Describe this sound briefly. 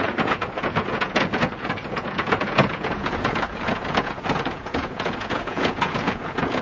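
Heavy rain falling on a Dodge Sprinter camper van, heard from inside: a steady dense hiss of rain with many separate drop hits.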